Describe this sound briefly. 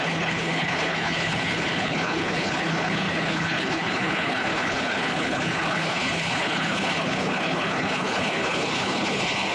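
Bombardier CS300 (Airbus A220-300) airliner's twin Pratt & Whitney PW1500G geared turbofans at takeoff power.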